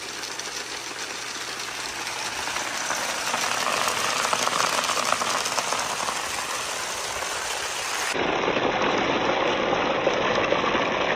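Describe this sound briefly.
Water running steadily along a handmade wooden marble-run chute, an even rushing sound.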